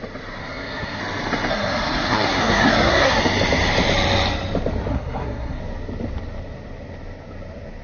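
A KiHa 40 diesel railcar passes, its engine and wheels on the rails growing louder to a peak about three to four seconds in, then dropping away sharply and fading into the distance.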